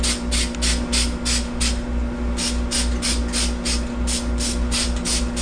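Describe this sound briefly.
Aerosol spray paint can hissing through a paper stencil.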